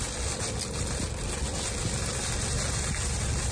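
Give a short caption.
Thin plastic bag crinkling in bursts as noodles and bean sprouts are squeezed out of it into a paper soup cup, over a steady low rumble inside a car.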